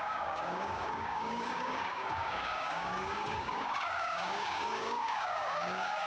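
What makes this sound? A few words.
car drifting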